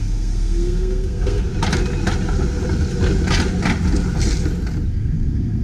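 TTC CLRV streetcar passing at close range: a low rumble with a faint whine rising in pitch, then a run of sharp clacks as the car goes by.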